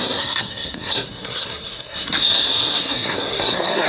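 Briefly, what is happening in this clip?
Hosim 2845 1:16-scale brushless RC truck on paddle tyres driving over gravel and through a puddle: a high motor and drivetrain whine with tyre noise, surging and easing with the throttle several times.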